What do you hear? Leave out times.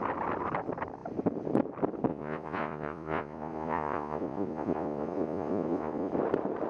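Wind rushing over the microphone of a moving bike, with tyres rolling on asphalt and frequent short rattles and knocks.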